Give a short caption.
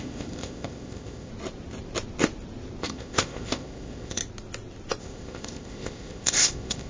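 A utility knife scraping and slitting the seal sticker on a cardboard earphone box, with the box being handled: scattered small scratches, taps and rustles.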